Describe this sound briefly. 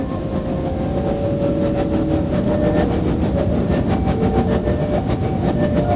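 Large stadium crowd applauding and cheering, a dense wash of clapping and many voices that swells gradually.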